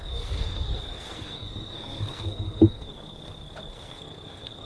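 Crickets trilling in one continuous, steady high note, over low rumbling thumps, with a single sharp knock about three seconds in.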